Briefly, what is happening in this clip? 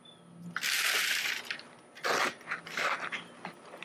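Dry, crumbly lamproite gravel being scooped and dropped onto the wire mesh of a stacked sifting classifier.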